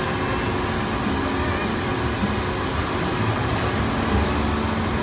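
Steady running noise of a fishing trawler's deck machinery, with a faint constant mechanical hum.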